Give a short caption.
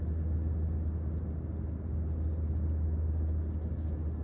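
Steady airliner cabin drone of engine and air noise, heard inside the cabin, with a strong low hum.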